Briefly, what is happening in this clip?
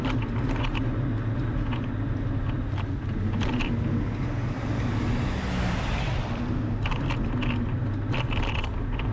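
Car being driven slowly along a city street.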